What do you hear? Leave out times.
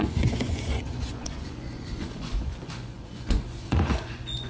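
Rummaging through a refrigerator: irregular clinks and knocks of jars, bottles and containers being shifted on the shelves, with some rustling, over a low steady hum.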